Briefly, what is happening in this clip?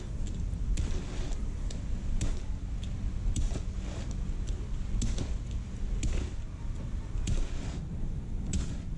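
Hatchet chopping through an alligator gar's hard, armored scales along its back.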